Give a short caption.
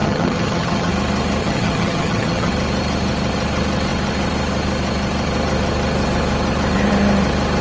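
Vehicle engine idling steadily, an even hum that does not change in pitch.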